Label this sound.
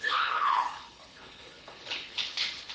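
paper envelope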